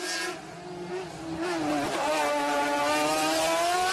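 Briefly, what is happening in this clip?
Fiat 600-based hillclimb prototype with a Suzuki engine, running at high revs.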